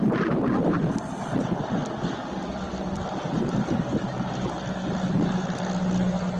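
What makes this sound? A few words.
light aircraft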